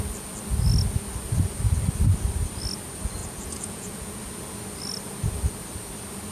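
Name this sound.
insects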